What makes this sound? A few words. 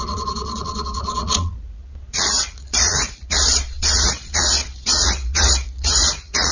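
spray can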